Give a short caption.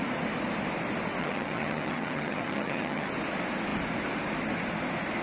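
River water pouring over a low weir and churning in white water below it: a steady, even rush that does not change.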